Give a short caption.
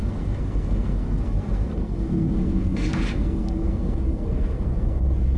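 Deep rumble, slowly getting louder, opening on a sharp hit.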